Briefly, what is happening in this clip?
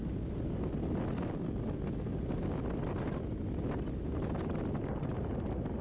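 Loud, steady wind buffeting on a microphone mounted outside a Robinson R22 helicopter, with the helicopter's rotor and engine noise beneath it, as the helicopter descends in a practice autorotation.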